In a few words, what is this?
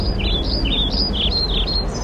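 bird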